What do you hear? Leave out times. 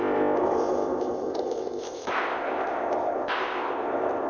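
Three gunshots in the woods during a deer hunt with hounds.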